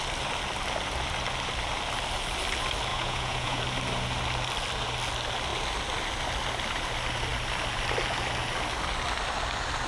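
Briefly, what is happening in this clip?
Steady rushing of water from the pond's spray fountain, with a low hum that comes and goes.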